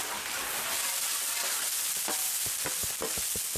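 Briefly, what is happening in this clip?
A large heap of finely chopped onion dropped into hot oil in a big wok (kadai): a loud sizzle, with a long metal ladle scraping and clinking against the pan as it stirs.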